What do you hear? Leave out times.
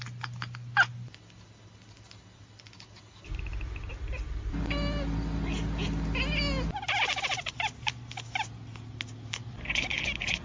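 Domestic cats meowing: several separate meows from different cats, some drawn out and wavering up and down in pitch.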